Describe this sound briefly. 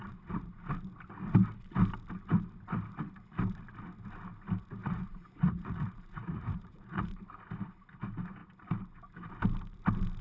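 Choppy water rushing and slapping against the hull of an Optimist sailing dinghy under way, heard from a GoPro mounted in the boat, with frequent irregular knocks of waves hitting the hull and wind buffeting the microphone.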